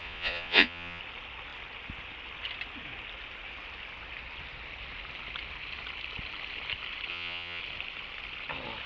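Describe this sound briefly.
Steady high-pitched chorus of insects in a rice paddy.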